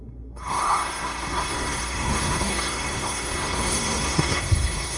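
Steady electrical hum and buzz with a thin high whine and background hiss, starting abruptly about half a second in after near silence; a faint knock near the end.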